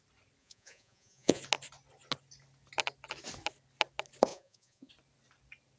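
Kitten eating from a plastic food bowl: a run of sharp clicks and crunches over about three seconds, starting with a louder knock about one and a half seconds in and ending with another loud click.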